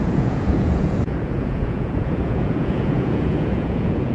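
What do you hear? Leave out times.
Steady roar of surf breaking on a beach, with wind buffeting the microphone.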